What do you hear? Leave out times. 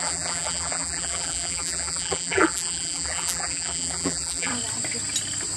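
Steady, high-pitched chorus of night insects, two continuous trills layered over each other. A few light knocks of chopsticks and bowls at the table come through now and then.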